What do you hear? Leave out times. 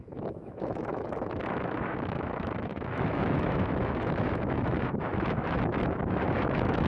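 Wind buffeting the microphone.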